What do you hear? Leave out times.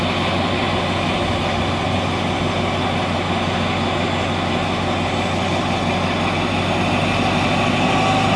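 Alsthom diesel-electric locomotive 4305 standing with its train.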